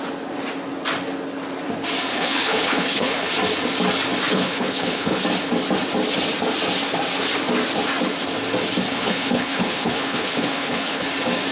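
Gray non-woven abrasive pad rubbed by hand over a wooden tabletop, scuffing the dried shellac sealer. The scrubbing gets louder about two seconds in and goes on in rapid back-and-forth strokes.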